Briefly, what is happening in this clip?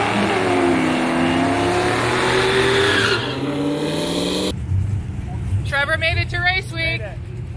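Mazda RX2 drag car accelerating hard down the strip.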